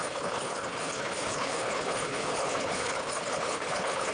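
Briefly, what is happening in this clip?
Steam-powered circular sawmill running and cutting logs.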